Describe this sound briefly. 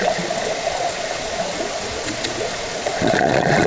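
Scuba diver breathing through a regulator underwater.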